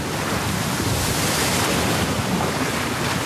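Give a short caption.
Off-road SUVs, among them a Land Rover Defender, driving fast through a deep muddy ford.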